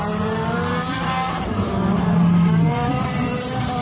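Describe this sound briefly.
Several stock car engines running at high revs during a race, their pitch rising and falling as the cars accelerate, lift off and pass, with the notes of two or more engines overlapping.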